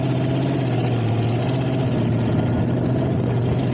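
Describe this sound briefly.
Off-road vehicle engine running steadily while under way.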